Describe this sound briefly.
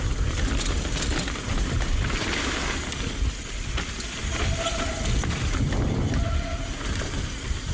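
Mountain bike descending a trail, heard from a camera on the rider: wind buffeting the microphone over the rumble and rattle of tyres and frame on dirt.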